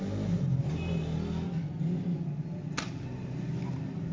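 Steady low mechanical rumble, like running engines. About three seconds in comes a single sharp click as the accessories are handled in the box.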